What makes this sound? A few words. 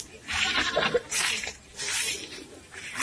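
footsteps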